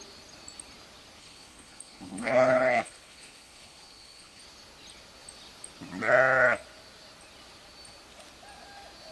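Sheep bleating twice, two wavering calls each under a second long, about four seconds apart.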